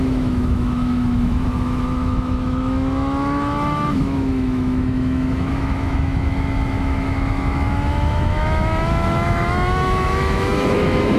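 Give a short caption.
2021 Honda Fireblade SP's inline-four engine running hard on track, heard from the bike itself. Its pitch rises and falls with speed.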